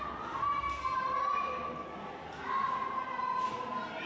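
Children's voices shouting and calling, in long drawn-out tones, in two bouts about a second apart.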